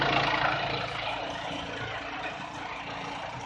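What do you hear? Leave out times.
Industrial wood chipper running with a steady hum and chewing through branches fed in on its conveyor.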